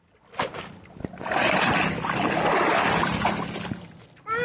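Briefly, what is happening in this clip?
Pond water splashing and streaming off a wet fishing net as it is hauled out of the shallows onto the bank.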